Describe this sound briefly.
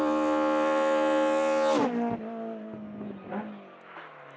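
Race car engines at high revs in edited clips.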